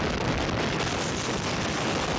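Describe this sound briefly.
Wind rushing over a phone microphone held out of a moving car's window, with road noise: a loud, steady roar.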